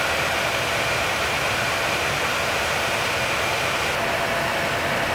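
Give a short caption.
Steady cockpit noise of a B-52 bomber in flight.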